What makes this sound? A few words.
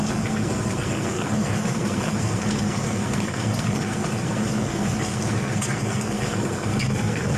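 frying pan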